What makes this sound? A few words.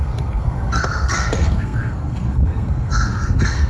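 bird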